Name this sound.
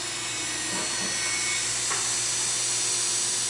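cordless drill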